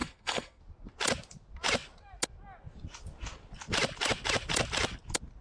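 Airsoft guns firing single shots and short quick strings at an irregular pace, with a few sharper, closer cracks among them.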